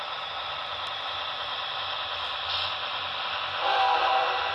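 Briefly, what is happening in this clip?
Sound-equipped model diesel locomotive playing its recorded engine rumble as a steady hiss-like drone.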